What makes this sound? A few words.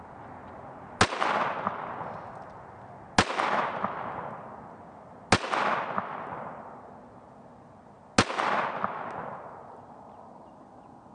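pistol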